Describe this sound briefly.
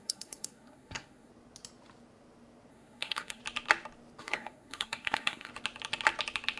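Custom mechanical keyboard with lubed and filmed Alpaca linear switches, an aluminum plate and PBT keycaps, typed on fast and continuously.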